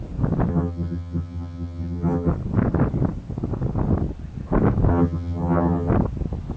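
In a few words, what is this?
wind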